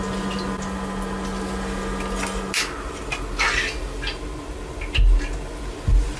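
Grainfather's pump humming steadily while it recirculates cleaning water through the counterflow chiller, stopping with a sharp click about three seconds in. A few soft clicks and low thumps follow.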